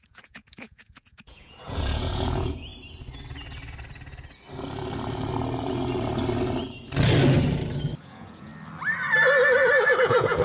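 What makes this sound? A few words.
animal calls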